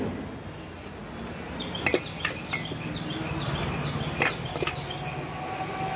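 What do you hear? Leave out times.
Steel spoon clinking and scraping against a stainless-steel bowl as bhel puri is tossed and mixed: a quick, irregular run of sharp metallic clinks.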